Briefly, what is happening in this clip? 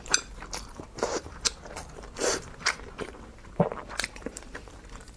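Close-miked eating sounds: wet chewing, biting and mouth smacking on soft, sticky rice dumplings coated in dark syrup. Many short clicks run throughout.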